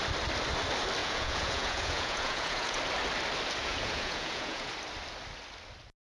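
Rushing water of the St. Croix River in flood, a steady rush with wind buffeting the microphone. It fades out over the last few seconds and stops about six seconds in.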